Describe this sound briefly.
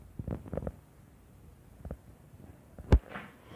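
Dull low thumps and a run of knocks.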